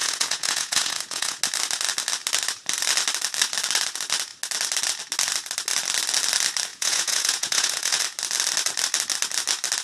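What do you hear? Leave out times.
Ground fountain firework spraying sparks.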